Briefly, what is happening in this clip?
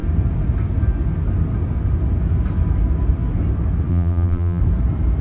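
Steady low roar of airflow and engine noise in the cabin of an Airbus A380-800 on approach with its flaps extended.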